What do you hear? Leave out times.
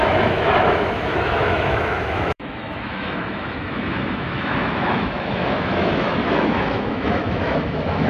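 Jet engines of an Airbus A321 at takeoff power.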